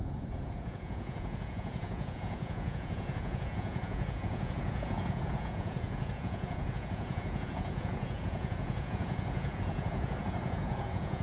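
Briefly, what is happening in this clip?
WAP-7 electric locomotive sounding its horn in one long steady blast as it approaches.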